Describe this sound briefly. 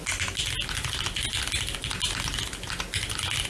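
Continuous fast typing on a mechanical keyboard.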